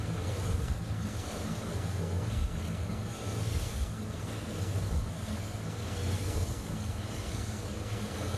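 Grady-White 268's twin outboard motors running under way at speed, a steady low drone, mixed with water rushing past the hull and wind buffeting the microphone.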